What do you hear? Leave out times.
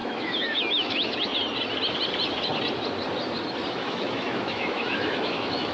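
Outdoor ambience: a steady hiss with faint chirping of small birds, slowly getting louder.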